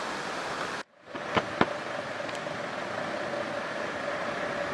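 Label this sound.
outdoor ambience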